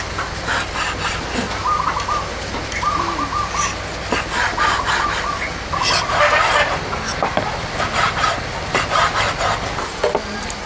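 Large knife slicing through roasted pork neck on a wooden cutting board, with repeated rasping cuts and knocks of the blade on the board, starting after a moment of dead silence. Birds call in the background.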